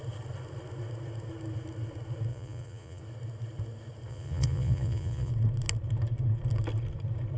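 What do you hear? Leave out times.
Steady low rumble of wind buffeting the microphone and tyres rolling while riding a bicycle on a trail, with a few sharp clicks and rattles.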